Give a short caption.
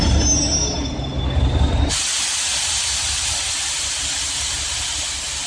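Class 201 'Hastings Thumper' diesel-electric unit creeping in.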